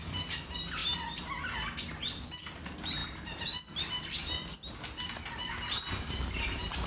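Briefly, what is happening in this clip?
Small aviary finches calling.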